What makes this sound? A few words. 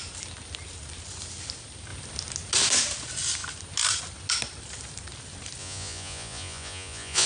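BB gun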